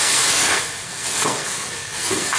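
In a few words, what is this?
plastic sheet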